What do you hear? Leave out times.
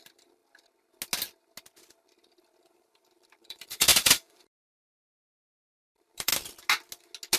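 Cordless drill-driver run in two short bursts.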